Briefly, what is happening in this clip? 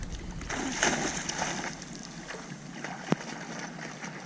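A dog wading and splashing through shallow water.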